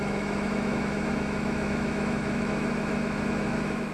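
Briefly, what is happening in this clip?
Electric RC helicopter (Align T-Rex 500E) running with its rotor turning.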